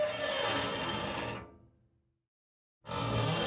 Foley Object Metal Oven Creaks Mono
Old Oven Metal Creaks (x20).
Gear: AKG C411 (x10) // Geofón (x10)